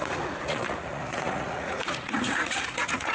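Skateboard rolling on concrete, with repeated sharp clacks of the wooden deck and wheels striking the ground, several coming in quick succession in the second half.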